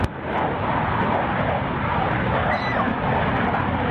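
Royal Netherlands Air Force F-16 fighter jet flying a display manoeuvre, its Pratt & Whitney F100 turbofan giving a loud, steady jet noise. A sharp click and a brief dip in level come just after the start.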